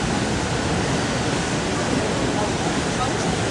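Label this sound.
ferry wash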